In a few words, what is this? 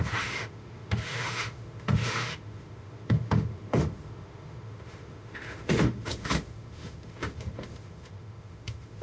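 trowel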